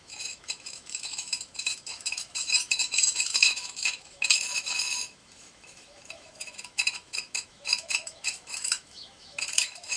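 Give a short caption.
A thin steel rod tapping quickly against a brown glass Kingfisher beer bottle, the glass ringing with each strike.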